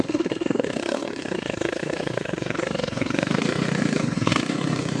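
Motocross bike engine running with a fast, even pulse, then revving up as the bike pulls away, its note climbing and then easing off. It cuts off suddenly near the end.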